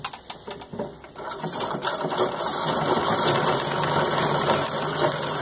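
1922 Singer 127 vibrating-shuttle treadle sewing machine, freshly serviced, stitching through six layers of denim: a few slow clicks at first, then from about a second and a half in a rapid, steady clatter of the needle mechanism running at speed.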